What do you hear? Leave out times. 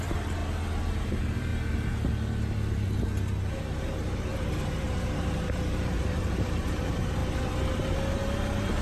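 Side-by-side off-road vehicle's engine running steadily under way on a dirt road, heard from inside its cab as a loud low drone with road noise.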